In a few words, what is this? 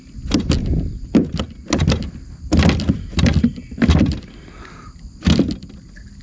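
kayak knocks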